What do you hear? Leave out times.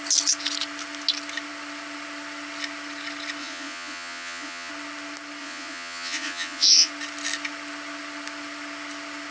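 Small plastic twisty-puzzle parts clicking and rattling as they are handled and fitted together, in scattered sharp clicks. A few separate clicks come first.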